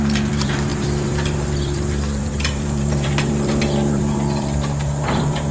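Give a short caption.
A horse walking in harness and pulling a two-wheeled cart, heard from a distance as faint, irregular ticks and clicks, over a steady low hum.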